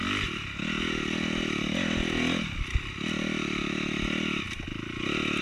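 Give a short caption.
Honda CRF250R motocross bike's four-stroke single-cylinder engine running hard, the throttle shut off briefly again and again and the revs sweeping back up each time. Occasional sharp knocks from the bike over the rough track.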